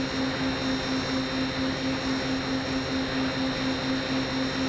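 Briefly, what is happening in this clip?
Aircraft engine and propeller running at a constant speed in flight: a steady low drone with a thin high whine above it.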